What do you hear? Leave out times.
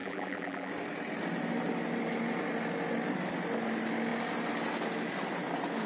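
Escorts Digmax backhoe loader's diesel engine running steadily while the backhoe arm works among felled tree trunks. The sound cuts in abruptly after a brief silence.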